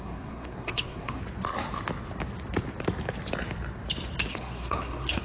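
Pickleball rally: sharp, irregular pops of paddles hitting the hollow plastic ball, with the ball bouncing on the hard court. About a dozen strikes come in quick succession.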